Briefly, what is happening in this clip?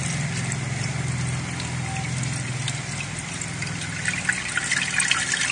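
Miracle fruit juice poured from a pot through a cloth strainer into a container below, trickling.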